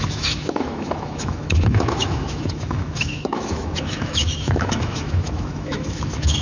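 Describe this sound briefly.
Tennis rally on an indoor hard court.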